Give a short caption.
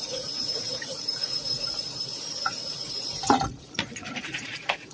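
Kitchen tap running water over snow peas in a plastic colander in a stainless steel sink, a steady rush of water.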